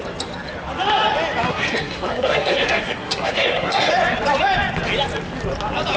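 Men shouting to each other during a football match, several voices overlapping, with a couple of sharp knocks of the ball being kicked.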